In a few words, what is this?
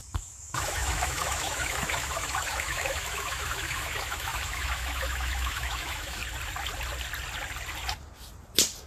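creek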